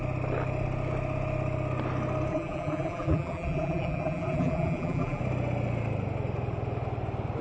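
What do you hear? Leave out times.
2008 Honda Nighthawk 250's small air-cooled parallel-twin engine running steadily at road speed under wind noise.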